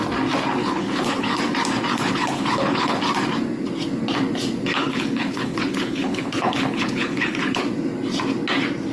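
A metal spoon stirring a runny spice paste in a ceramic bowl: repeated wet scraping strokes with light clinks against the bowl, over a steady low hum.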